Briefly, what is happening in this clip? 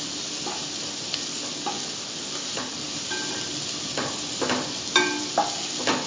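Chopped shallots sizzling in oil in a nonstick pot, a steady hiss, while a wooden spatula stirs them with irregular scraping and tapping strokes against the pan.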